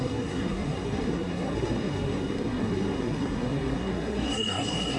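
Heavy recovery equipment running steadily with a low, even drone, and a brief high-pitched squeal about four and a half seconds in.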